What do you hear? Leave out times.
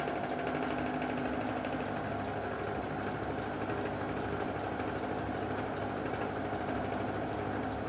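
Vertical milling machine running with an end mill cutting a curved recess into two mild-steel bars.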